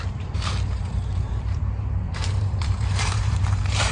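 Footsteps crunching through dry fallen leaves, a few separate steps, over a steady low rumble.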